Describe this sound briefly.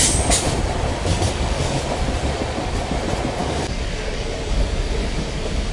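Passenger train running round a curve, heard from an open coach door: a steady rumble of wheels on track.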